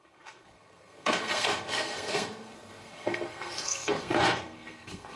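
After about a second of silence, a metal baking tray clatters and scrapes as it is slid into an oven, then the oven door is shut with a sharp knock about four seconds in, the loudest sound.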